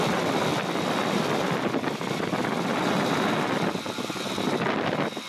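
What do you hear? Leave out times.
Rotax two-stroke engines of light kit aircraft running on the ground with their propellers turning.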